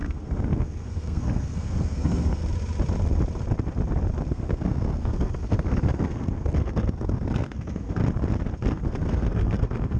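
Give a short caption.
Wind buffeting a motorcycle-mounted camera microphone while riding, over the low drone of a Yamaha Super Ténéré XT1200ES's parallel-twin engine.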